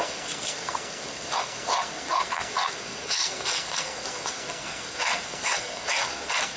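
Light, short brushing strokes of a small paintbrush dabbing and rubbing paint onto a craft piece, irregular, about two or three a second.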